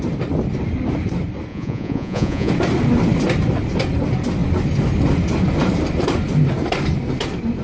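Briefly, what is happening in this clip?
Heritage train running along jointed track, heard from an open carriage window: a steady rumble with the wheels clicking over the rail joints, echoing off the coaches of another train running close alongside on the next track.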